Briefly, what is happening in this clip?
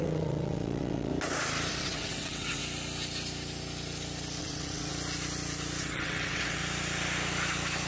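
Pressure washer spraying a plastic truck grille on concrete: a steady hiss of water spray over the machine's running hum.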